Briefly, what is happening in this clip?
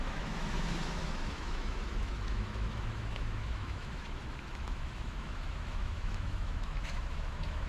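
Steady rain falling.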